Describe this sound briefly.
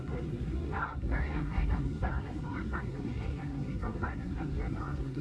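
Jet airliner heard from inside the cabin while taxiing: a steady low engine rumble with a constant hum, and indistinct voices over it.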